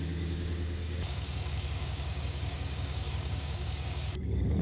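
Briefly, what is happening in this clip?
GM LS V8 engine, freshly swapped into a 2011 Jeep Wrangler JK Unlimited, idling steadily just after its first start on a base tune.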